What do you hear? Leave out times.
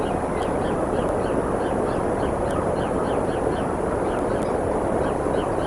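Steady outdoor hiss of wet weather.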